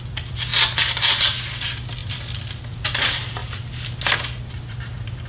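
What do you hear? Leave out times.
Hobby knife blade cutting through foam board.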